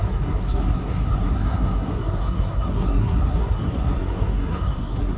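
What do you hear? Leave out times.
Inside a moving vehicle, the engine and tyres run as a steady low rumble, with a sustained whine that drifts slowly up and down in pitch.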